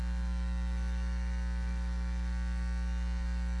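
Steady electrical mains hum from the sound system: a low drone with many evenly spaced overtones, unchanging throughout, with a spoken word just at the end.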